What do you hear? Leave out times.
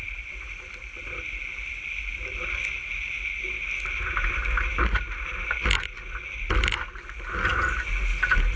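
Water rushing and slapping along the hull of an RS600 sailing dinghy moving at speed, with wind buffeting the camera microphone as a low rumble. Several louder splashes as the hull hits waves.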